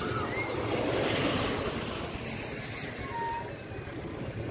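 Wind rushing over the microphone as a flying-scooter ride car swings round, swelling about one and a half seconds in.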